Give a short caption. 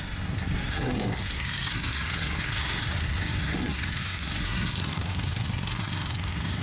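Mini rotavator's small engine running steadily.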